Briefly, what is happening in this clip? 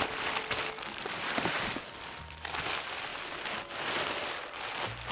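Shiny nylon fabric of a black sleeping bag rustling and crinkling in repeated handfuls as it is pulled and bunched by hand.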